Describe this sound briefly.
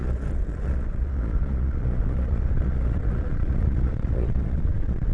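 Steady, loud wind and road noise from riding a TVS Ntorq 125 scooter at speed, heavy in the low rumble, with no clear break or change.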